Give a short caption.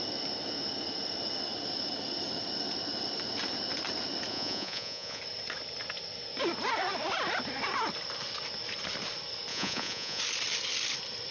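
A pot of fish-cake skewers in broth boiling on a camp stove.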